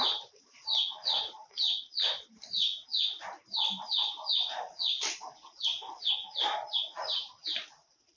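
A bird chirping over and over, about two short high falling notes a second, pausing briefly near the end. Softer rustling and crunching of lotus seed pods being torn open and eaten sits underneath.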